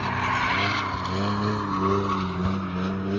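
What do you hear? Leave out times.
Drift cars sliding through a corner, with engines repeatedly revving up and dropping back and tyres squealing as the cars slide sideways.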